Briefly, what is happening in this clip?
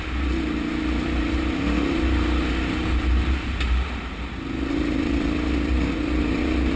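KTM 990 Adventure's V-twin engine pulling the loaded bike uphill on a loose rocky track.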